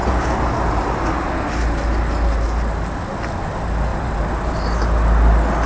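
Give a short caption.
Concrete paving blocks knocking as they are handled and set down on a sand bed.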